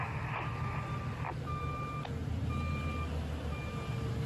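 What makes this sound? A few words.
reversing alarm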